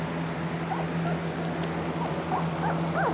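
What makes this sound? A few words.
puppy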